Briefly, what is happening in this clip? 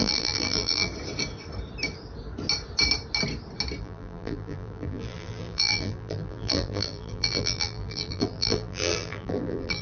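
A long metal tool working gritty substrate inside a glass terrarium cylinder: a steady run of light clicks and scrapes, with the metal striking the glass so that it clinks and rings.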